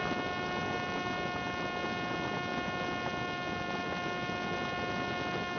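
Parrot Disco fixed-wing drone's electric pusher motor and propeller running at full throttle during the climb-out, a steady high whine held at one pitch, over heavy wind rush on the onboard microphone.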